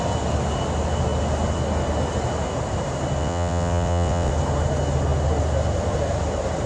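River cruise ship under way: a steady low engine rumble under a broad wash of noise, with a faint steady high whine.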